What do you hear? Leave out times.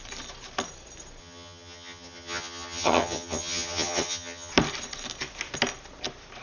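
Cats batting the play balls around inside a cardboard scratcher toy: irregular clattering and rattling clicks, with stretches of claws scratching the cardboard.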